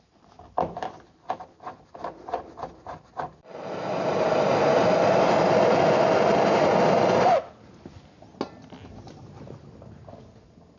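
An electric power tool's motor whirs steadily for about four seconds, building up as it starts and then cutting off abruptly. Before it comes a quick string of light clicks and knocks.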